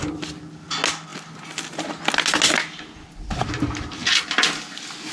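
Irregular clicks, clatter and a few dull thuds from gear and the cable car's metal fittings being handled.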